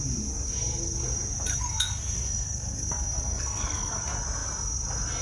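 Steady high-pitched insect chorus, of the cricket kind, with a faint voice early on and two light clicks about one and a half seconds in.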